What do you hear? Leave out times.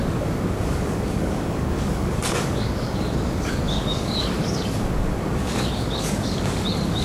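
Small birds chirping in short high notes, in a few brief clusters, over a steady outdoor background hiss.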